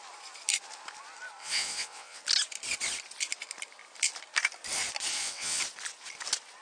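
Handling noise from fitting an RFID lock reader and its small hardware onto a plywood panel: irregular clicks, taps and short scraping rustles, the busiest in the second half.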